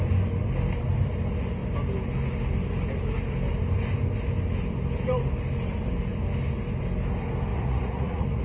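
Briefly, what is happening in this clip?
Steady low rumble of a running engine, with faint indistinct voices in the background.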